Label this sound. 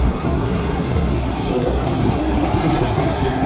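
vehicle engine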